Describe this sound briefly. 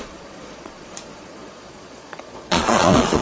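Cardboard box scraping and thumping as a cat scrambles in and against it, in two bursts.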